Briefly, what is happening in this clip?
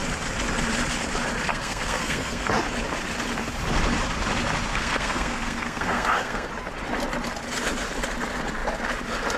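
Mountain bike tyres rolling fast over a dirt singletrack covered in dry, crackly fallen leaves, making a steady rushing noise with a few small clicks and knocks from the trail, and a faint steady hum underneath.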